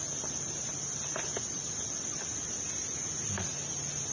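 A steady, high-pitched insect chorus, with a few faint cracks as a durian's spiny husk is pried apart by hand, the clearest about three and a half seconds in.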